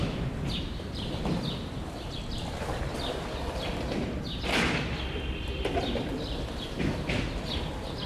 Skatepark Rozelor, Cluj-Napoca, Romania - (-195) Skatepark Rozelor, Cluj-Napoca
Skatepark Rozelor with some birds in the background.
recorded (probably) with Zoom H2n
sound posted by Katarzyna Trzeciak